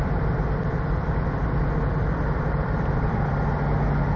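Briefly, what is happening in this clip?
Parked semi trucks' diesel engines idling with a steady low rumble.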